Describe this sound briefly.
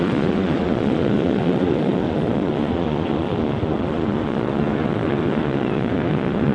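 Sea surf breaking and washing up a flat sandy beach: a steady, continuous rush of waves.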